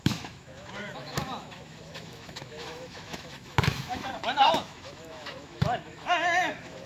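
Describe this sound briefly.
Outdoor volleyball rally.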